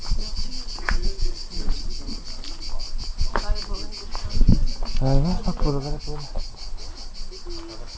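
Summer insects trilling steadily in the trees and grass, a high pulsing buzz of about five beats a second. A voice is heard briefly in the background around the middle.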